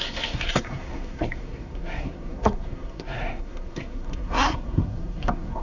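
Water slapping and splashing against the hull of a small boat in irregular short bursts, over a low steady rumble.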